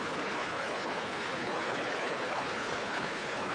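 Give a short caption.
Wind rushing over the open cockpit of a Factory Five race car at speed, mixed with the engine under load.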